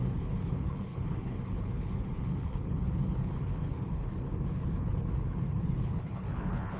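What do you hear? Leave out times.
Steady low rumble of road and engine noise inside the cabin of a moving Peugeot car.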